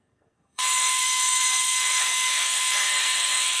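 Trim router running and cutting wood along a straightedge guide: a loud, steady high whine over cutting noise that starts suddenly about a second in and breaks up briefly near the end.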